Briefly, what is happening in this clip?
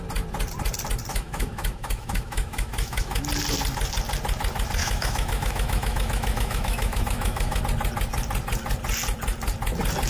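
Scattered light clicks and taps of small toy parts being handled.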